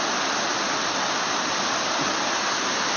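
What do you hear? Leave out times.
River rapids rushing over rocks, a steady unbroken sound of fast-flowing water.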